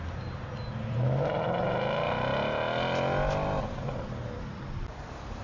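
A car engine under hard acceleration as a car pulls away: starting about half a second in, its note climbs steadily in pitch for nearly three seconds, then fades away.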